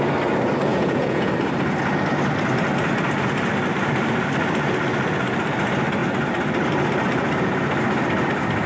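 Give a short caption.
Tractor-driven rice mill running: a steady, dense mechanical din of spinning belts, pulleys and shaking machinery, with the New Holland 3630 tractor's engine underneath.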